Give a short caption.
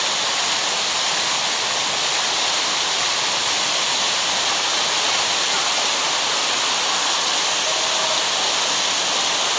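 Fountain water cascading over basin edges and sculptures into shallow pools, a continuous, even rush of splashing water.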